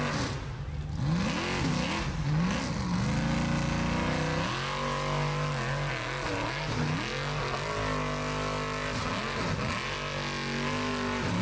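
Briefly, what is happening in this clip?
Formula Offroad buggy's engine revving hard under load on a steep dirt hill climb, its pitch swinging up and down again and again as the throttle is worked.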